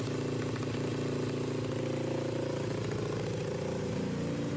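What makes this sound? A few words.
motorcycle engine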